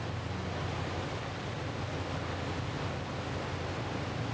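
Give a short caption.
Steady rush of churning water in the wake of the passenger motor vessel M/S Ramsö under way, over a low steady hum from the boat's engine, with wind on the microphone.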